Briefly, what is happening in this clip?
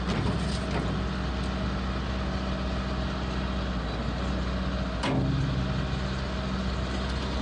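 ASV SR80 compact track loader's turbocharged diesel engine idling steadily.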